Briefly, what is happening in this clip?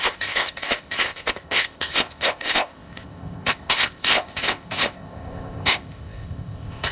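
Shovel blade chopping and scraping at grass clumps and hard dirt.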